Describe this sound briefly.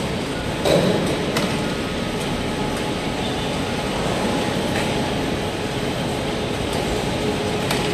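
Steady mechanical rumble and hiss.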